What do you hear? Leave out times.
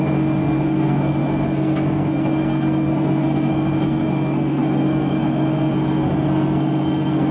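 Cummins-engined MAN 18.240LF single-deck bus running at a steady engine speed, heard from inside the passenger saloon as a steady low drone.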